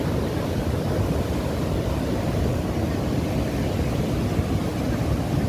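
Cold lahar, a volcanic mudflow of water, sand, stones and wood, rushing down the channel: a loud, steady low rush with no breaks.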